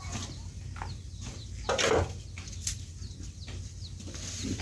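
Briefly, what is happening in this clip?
A short bundle broom and hoe scraping over bare earth in repeated strokes, with chickens clucking.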